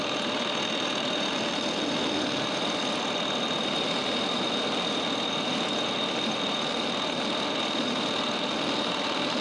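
Metalworking lathe starting up with a sharp click just after the start, then running steadily with its chuck spinning: an even mechanical hum with a thin, steady high whine.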